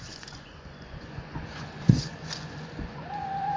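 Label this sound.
chicken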